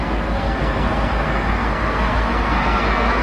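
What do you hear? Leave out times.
Diesel locomotive hauling a loaded ore train on approach, its engine a steady low rumble with an even pulse.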